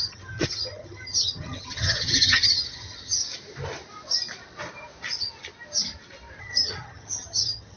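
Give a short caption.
Bird chirping repeatedly.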